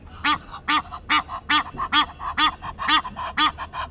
Amsterdam, Nederlands - Egyptian geese
Egyptian goose (Nijlgans in nederlands). Along a quiet canal, two geese are afraid because I'm near.